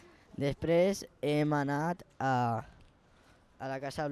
Soundscapes > Urban
20251118 IETramuntana Retorn AndreuLucia
Urban Ambience Recording in collab IE Tramunta, Barcelona, Novembre 2025. Using a Zoom H-1 Recorder. In the context of "Iteneraris KM.0" Project.
Urban, SoundMap